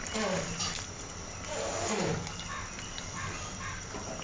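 Fish and cauliflower curry simmering in the pan, a faint bubbling. Over it come two short calls falling in pitch, about half a second and about two seconds in.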